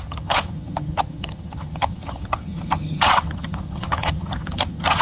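Plastic clicks and clacks of a transparent QiYi Clover Cube twisty puzzle being turned by hand, about eight separate turns at uneven intervals, the loudest about three seconds in.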